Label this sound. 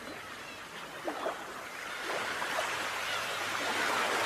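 surf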